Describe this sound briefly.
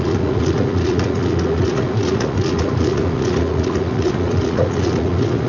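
Washing machine running: a steady hum and rumble with a few faint clicks.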